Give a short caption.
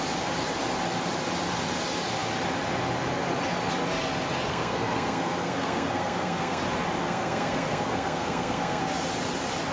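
Mazak 18MS Mark II CNC turning and milling centre running a machining cycle: coolant spraying inside the enclosure over a steady machine hum with a constant whine.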